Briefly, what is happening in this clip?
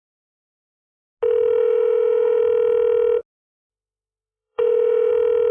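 Telephone ringing tone heard down the line.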